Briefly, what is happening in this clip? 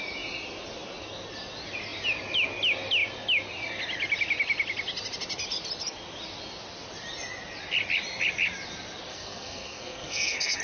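Songbirds singing.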